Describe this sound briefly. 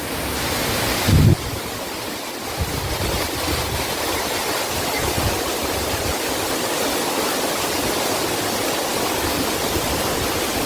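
Small forest stream rushing and tumbling over rocks in a low cascade: a steady wash of water noise.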